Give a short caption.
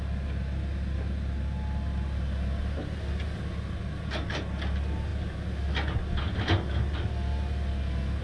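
Komatsu hydraulic excavator's diesel engine running steadily with a hydraulic whine as the machine swings and dumps a bucket of dirt and rocks into a dump truck's steel bed.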